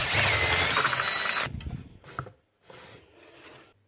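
A power tool runs loudly for about a second and a half and then cuts off, followed by a few faint knocks from parts being handled.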